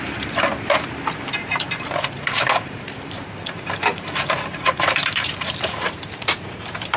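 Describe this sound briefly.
Snowplow wiring harness plugs and wires clattering and rattling as they are piled into a plastic milk crate and dragged out of the truck's front end.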